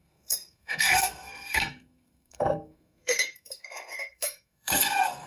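A metal ladle clinking and scraping against a stainless steel pan and a glass jar as syrupy bitter orange peels are ladled into jars. It comes in several short separate runs of clatter with sharp clinks, the loudest near the start and again near the end.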